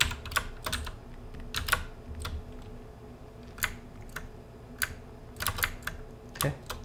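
Computer keyboard keys and mouse buttons clicking irregularly: about a dozen sharp clicks, mostly in small clusters.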